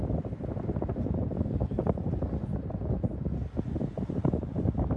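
Wind buffeting a phone's microphone: a loud, gusty rumble that rises and dips unevenly.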